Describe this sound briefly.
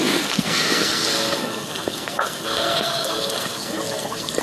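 Steady trickle and splash of a small waterfall running into a backyard fish pond.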